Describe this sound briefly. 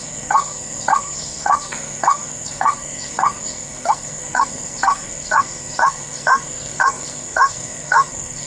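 White-breasted waterhen 'wak' call played back as a trapping lure.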